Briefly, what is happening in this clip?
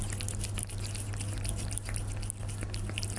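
Persian cats eating close to the microphone: quick, crisp chewing and biting clicks that go on throughout, over a steady low hum.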